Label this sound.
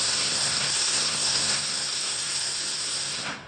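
welding arc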